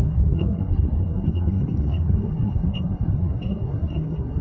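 Car cabin noise while driving: a steady low rumble of engine and tyres on the road, with a faint steady hum and a few scattered faint high ticks.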